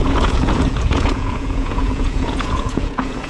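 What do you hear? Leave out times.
Mountain bike descending a rocky dirt trail: a steady rush of tyre and trail noise with constant rattling and clatter from the bike over rocks and roots, and wind on the microphone.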